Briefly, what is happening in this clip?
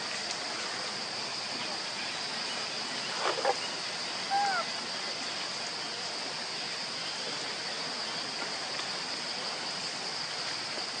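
Forest ambience: a steady high insect drone over an even hiss.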